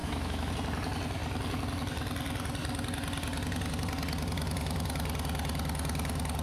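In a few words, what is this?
motorcycle engine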